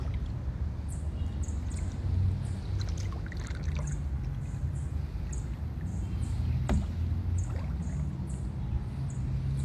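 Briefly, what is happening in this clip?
Kayak paddling along a calm river, with a steady low rumble of water and handling noise on the phone's microphone.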